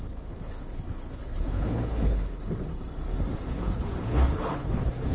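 Subaru Outback driving over a rutted dirt trail: low engine and tyre rumble with uneven low thumps, and wind buffeting the microphone.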